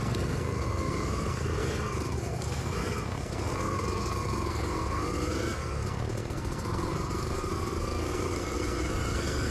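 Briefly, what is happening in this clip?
Motorcycle engine running under changing throttle, its pitch repeatedly rising and falling.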